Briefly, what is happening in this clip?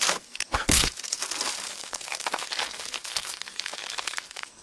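Plastic snack wrapper crumpled by hand.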